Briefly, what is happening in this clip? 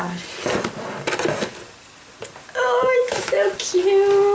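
Thin clear plastic box being handled and opened: crinkles, clicks and taps of the plastic.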